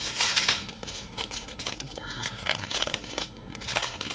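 Small plastic bags of diamond-painting drills crinkling and rustling in irregular bursts as they are handled and folded up on their taped strip.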